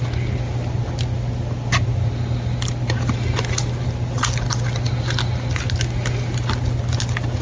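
Trading cards being flipped through by hand: faint, irregular clicks and snaps of card edges, coming more often in the second half, over a low steady hum.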